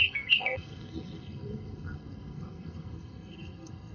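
A bird calling in a fast run of high chirps, about four a second, that stops about a second in; after that only faint background remains.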